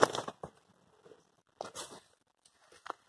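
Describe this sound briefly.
Irregular rustling and crunching, in short bursts with quiet gaps: an angler's clothing and a wet fish sling being handled, and steps on a gravel bank, as he kneels to lower the sling into the water.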